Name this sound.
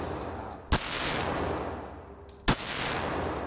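pistol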